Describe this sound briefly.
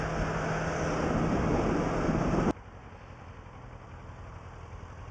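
Motorcycle engine and road noise from a helmet camera, across several cut-together clips. A loud stretch gives way to a quieter steady run.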